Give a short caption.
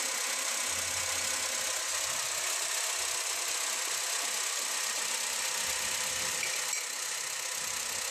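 Honda Mobilio's 1.5-litre four-cylinder i-VTEC engine idling steadily with the bonnet open.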